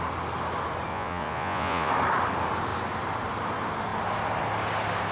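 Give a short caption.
Countryside ambience.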